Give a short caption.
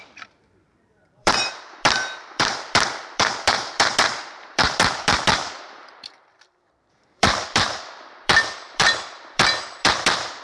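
Semi-automatic pistol fired in rapid strings, several quick shots at a time with brief pauses between strings as the shooter moves from position to position.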